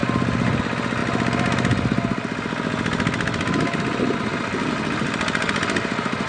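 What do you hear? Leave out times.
Kubota ZT155 single-cylinder diesel of a two-wheel walking tractor running steadily under load, pulling a trailer of rice sacks through mud.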